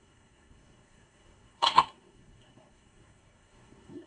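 Two short clicks in quick succession about two seconds in, over a near-silent room.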